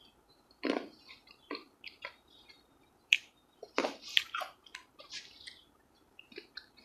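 Close-mouthed eating of green grapes: irregular wet clicks and squishes as the grapes are bitten and chewed, with a few sharper bites about half a second in and around the middle.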